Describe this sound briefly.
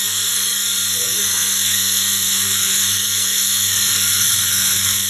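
Belt grinder with an Actirox ceramic belt grinding the bevel of a Kh12MF steel knife blade held in a jig: a steady hiss of the belt on steel over the motor's hum. It swells and eases several times, with passes of the blade.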